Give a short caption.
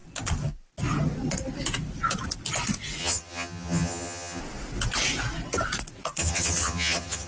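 Typing on a computer keyboard.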